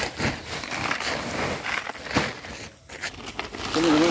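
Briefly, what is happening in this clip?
Chopped silage being scooped and dropped into a woven polypropylene sack: irregular rustling, scraping and crunching of the fodder against the tool and sack.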